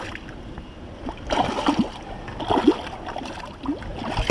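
A hooked brown trout thrashing in shallow water, splashing in several short bursts over the steady run of the stream.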